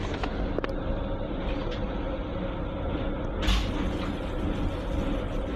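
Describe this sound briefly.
Steady low rumble of an M7 railcar in service, heard inside its small restroom.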